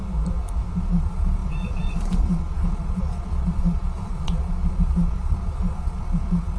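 Compaq ProLinea 4/50 486 desktop PC running with a steady low hum that pulses unevenly. Two short, faint beeps come about two seconds apart near the start, as the BIOS reports its 162 'System Options Not Set' error caused by the dead CMOS battery.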